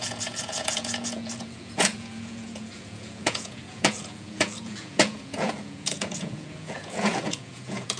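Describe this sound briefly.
Hand ratchet wrench clicking in quick runs as nuts are run down on the studs of a steel coupling drive gear.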